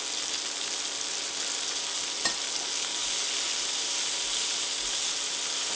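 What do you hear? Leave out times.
Onion, green onion and cherry tomatoes sizzling in hot oil in a nonstick wok while being stir-fried with a silicone spatula: a steady frying hiss.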